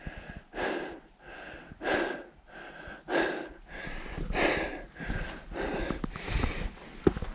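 A person breathing hard from the exertion of climbing a boulder field: heavy breaths close to the microphone, about one a second, getting louder near the end.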